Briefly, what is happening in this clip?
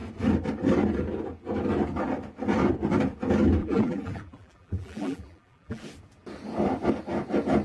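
Double-bladed grout tool scraping back and forth in the seams of mahogany planking, raking out hardened seam putty in quick rasping strokes.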